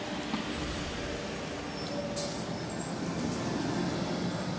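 Intercity coach bus running under power as it climbs round a bend and drives past, loudest about four seconds in, with a hiss setting in about halfway through.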